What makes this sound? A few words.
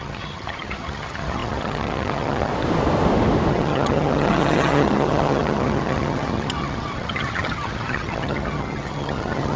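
ocean waves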